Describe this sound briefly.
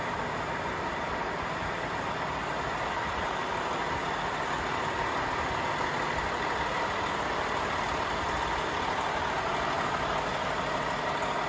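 Volvo FH 500 tractor unit's 13-litre six-cylinder Euro 6 diesel engine idling steadily.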